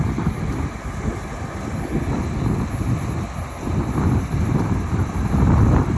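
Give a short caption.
John Deere 250D II articulated dump truck's diesel engine running.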